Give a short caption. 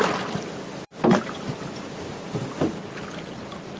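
Small outrigger canoe on calm water while a fishing handline is hauled in by hand: low water and handling noise.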